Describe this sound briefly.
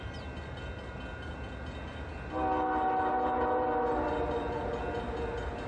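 Norfolk Southern locomotive's multi-note air horn sounding five blasts as the train approaches, the last four in the long, long, short, long pattern for a grade crossing, over a steady low rumble from the train.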